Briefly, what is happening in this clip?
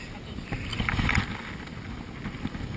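Water lapping and sloshing around a float tube right at the microphone.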